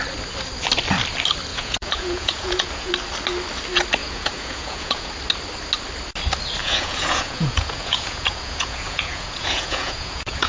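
Puppies chewing and crunching cooked duck bones: crisp, irregular clicks and cracks, several a second.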